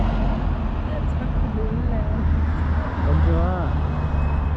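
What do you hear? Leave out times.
Road traffic on a city street: motor vehicles running and passing.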